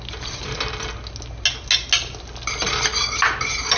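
Wire whisk stirring thick barbecue sauce in a stainless steel saucepan, a wet scraping swish, with three sharp metal clinks against the pan about halfway through.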